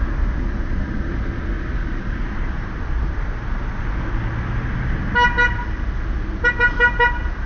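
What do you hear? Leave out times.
Steady low rumble and hiss from inside a hooded Quest velomobile rolling on a wet road in traffic.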